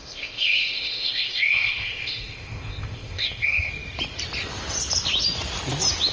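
Small songbirds singing, a string of short chirps that rise and fall in pitch, repeated every second or two. Near the end, brief rustling and scraping in dry leaves and forest litter.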